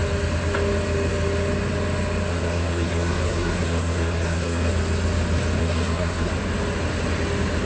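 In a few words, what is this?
excavator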